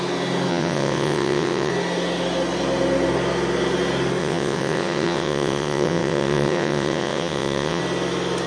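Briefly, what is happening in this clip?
Hoover Convertible U4315 upright vacuum switched on. The motor spins up to a steady hum with a thin high whine as it is pushed back and forth over carpet.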